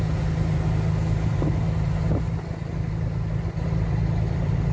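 Truck engine running steadily while driving, heard from inside the cab as a constant low drone with road noise.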